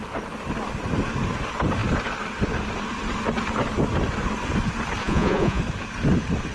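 Electric mountain bike riding over a bumpy dirt trail: tyres rumbling on the dirt, with short knocks and rattles from the bike over the bumps and wind on the microphone.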